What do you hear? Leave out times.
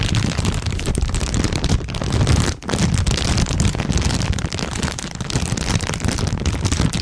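Clear plastic bag crumpled and crinkled by hand right against a microphone: a dense, continuous crackling with low rumbling bumps from the handling.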